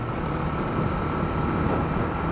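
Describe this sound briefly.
Yamaha YB125SP's single-cylinder four-stroke engine running at cruising speed.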